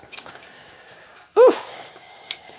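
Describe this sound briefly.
Handling and rummaging noises as things are moved about.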